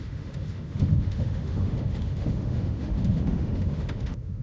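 Thunderstorm at night: a low rumble of thunder and wind buffeting the microphone, swelling about a second in. A lighter hiss over it cuts off abruptly near the end.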